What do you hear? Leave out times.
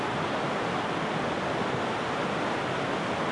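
Rushing river water running over rapids: a steady, unbroken wash of water noise.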